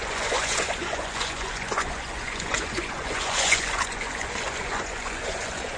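Shallow river water running steadily, with irregular splashes and sloshes scattered through, the loudest about three and a half seconds in.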